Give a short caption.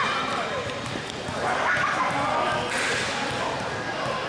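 Basketball bouncing on a hardwood gym floor during play, with players' and spectators' voices in the background, all echoing in a large gym.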